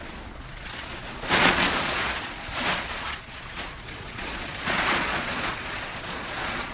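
Rustling of belongings being handled and packed, coming in three swells, the first and loudest about one and a half seconds in.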